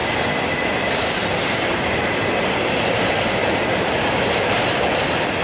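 Norfolk Southern freight train's empty cars rolling across a steel girder railroad bridge: a continuous, steady noise of steel wheels on the rails.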